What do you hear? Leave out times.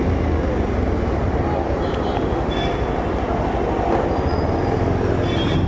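Motorcycle engine running under way in city traffic, mixed with wind noise on the helmet-side microphone.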